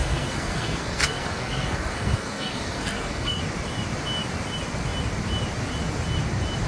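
Surf breaking and washing into a rocky cove, with wind rumbling on the microphone. A faint high chirp repeats about twice a second, and there is a sharp click a little over half a second in.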